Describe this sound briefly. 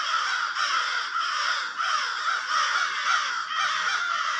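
A large flock of crows cawing continuously in an overlapping din, mobbing a red-shouldered hawk.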